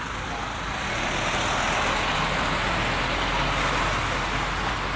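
A car passing on a wet street: its tyre hiss swells about a second in, holds for a few seconds, then fades near the end.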